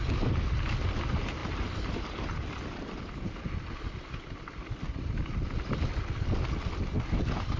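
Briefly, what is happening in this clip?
Recumbent bicycle's tyres rolling over a gravel road, with a steady crunch and many small clicks of loose stones, and wind buffeting the microphone.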